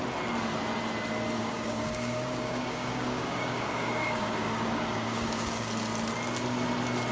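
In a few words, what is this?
vacuum cleaner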